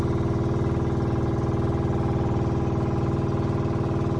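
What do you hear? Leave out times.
Engine of a motorized outrigger boat (bangka) running steadily under way at cruising speed.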